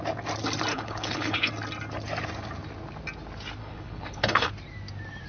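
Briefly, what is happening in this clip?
Pork sinigang broth bubbling in a wok over a wood fire, swelling as a handful of cut green vegetables is tipped into the hot liquid.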